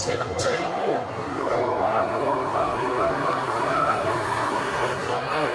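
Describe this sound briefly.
Speedway saloon car engines revving hard on a dirt oval, pitch rising and falling as the cars race through the straights and corners, with scattered short clicks.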